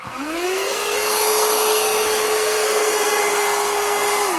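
Electric heat gun running. Its fan motor spins up to a steady whine over the rush of hot air blowing onto a heat-shrink wire splice, then it is switched off with a click near the end and winds down.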